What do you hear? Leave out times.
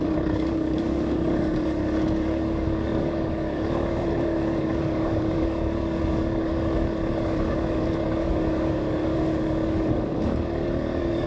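Dirt bike engine running at a steady cruising pace, holding one even pitch.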